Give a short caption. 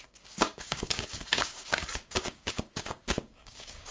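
A deck of tarot cards being shuffled by hand, a quick irregular run of papery flicks and clicks.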